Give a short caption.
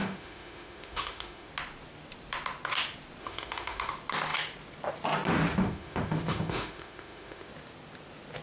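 Irregular small clicks, taps and rustles from working a hot glue gun and handling a latex-and-foam prop, with a few louder knocks spread through.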